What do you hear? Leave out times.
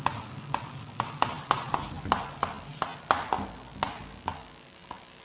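Chalk tapping and scraping on a chalkboard as words are written.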